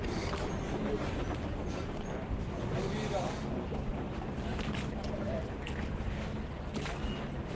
Venice, Province of Venice, Italy - water and boats
docs moving, water and metal noises, boats and people